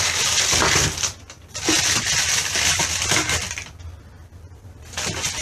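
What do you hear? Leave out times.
Thin plastic shopping bag rustling and crinkling in four bursts as drink cans are lowered into it to load the hanging weight, with a couple of light knocks.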